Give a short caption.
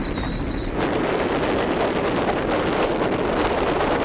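Motorboat under way, with wind buffeting the microphone in a steady rush.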